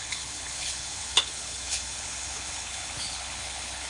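Hot oil sizzling steadily as rosbora fritters deep-fry, with a single sharp click about one and a half seconds in.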